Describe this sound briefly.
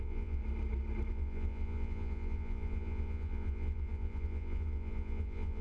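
Motorcycle cruising steadily at highway speed, its engine giving a constant hum under a heavy rumble of wind on the microphone.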